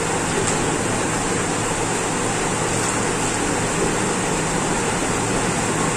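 Steady background hiss like a fan or air conditioner running, with a few faint light ticks as stiff paper card is handled.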